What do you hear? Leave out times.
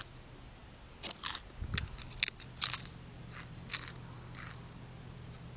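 Corn chips being bitten and chewed.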